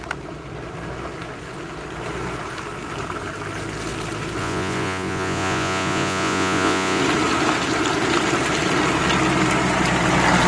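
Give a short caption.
Off-road 4x4 SUVs grinding along deep muddy ruts, engines running under load with mud and water sloshing under the tyres.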